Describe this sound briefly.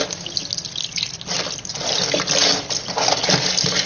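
Tap water running steadily into an enamel basin of water while a hand swishes and rubs raw shrimp to wash them, with irregular splashes.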